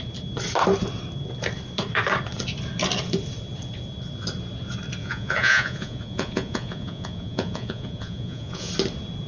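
Light clacks and taps of a clear acrylic stamp block and a plastic ink pad case being handled on a tabletop, with the rubber stamp pressed onto the ink pad. About five separate knocks, the loudest a little past halfway, with a faint steady high whine throughout.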